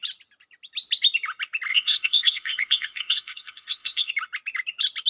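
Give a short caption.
Stripe-throated bulbul singing.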